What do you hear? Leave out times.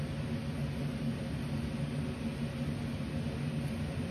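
A steady low mechanical hum, like a small fan motor, runs unchanged throughout.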